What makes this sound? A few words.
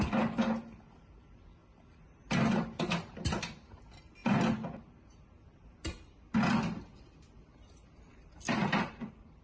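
concrete chunks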